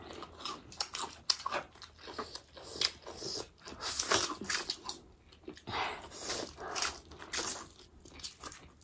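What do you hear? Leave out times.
Close-miked eating: crunching and chewing of lettuce and food.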